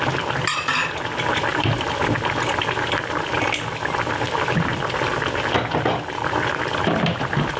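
Lamb in red wine sauce bubbling in a saucepan on the hob over medium heat, a continuous crackle of small popping bubbles as the sauce simmers down to reduce.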